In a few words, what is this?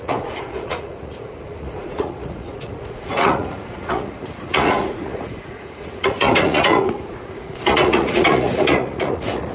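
grain bin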